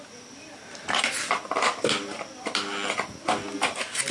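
Metal clicks and knocks from a small single-phase induction motor's rotor shaft and end housing being handled and turned by hand, starting about a second in, with a few short pitched sounds in the middle.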